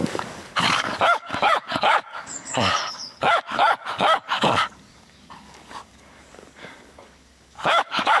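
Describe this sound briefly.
Cairn Terrier barking frisky and excited, in quick runs of short sharp barks with brief pauses between the runs.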